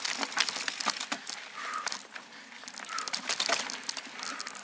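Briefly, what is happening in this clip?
Bicycle rolling fast over a dirt and gravel forest trail: tyre noise on the dirt with constant rattling and clicking from the bike as it bounces over bumps.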